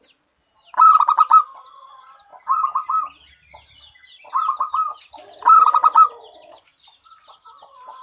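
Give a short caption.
Zebra dove (perkutut) cooing: about a dozen short bursts of quick, stuttering coos, with a faint, rapid high chirping of small birds between the phrases.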